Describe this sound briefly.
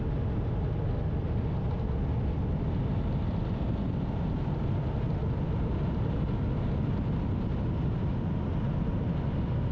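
Motorcycle on the move: engine running under steady road speed, mixed with heavy wind and road noise.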